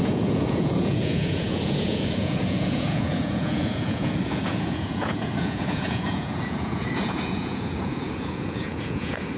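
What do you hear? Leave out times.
Freight train cars rolling past, giving a steady noise of wheels on rails.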